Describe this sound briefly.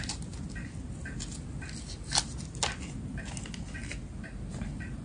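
A metal fork cutting into an okonomiyaki in a paper takeaway box, and a small plastic sauce sachet being torn open and squeezed. These come through as a series of faint clicks, taps and crinkles.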